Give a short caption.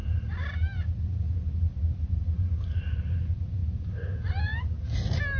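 Newborn kittens mewing faintly with thin, high-pitched cries.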